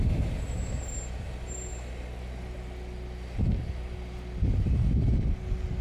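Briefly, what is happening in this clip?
Car engine running as the vehicle creeps forward in slow traffic, under a heavy, uneven low rumble of wind on the microphone.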